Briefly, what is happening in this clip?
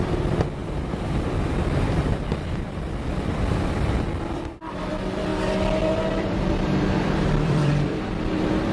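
Cars driving at freeway speed heard from inside a car's cabin: steady road and wind noise with engine notes that hold and shift in pitch as the cars accelerate and cruise.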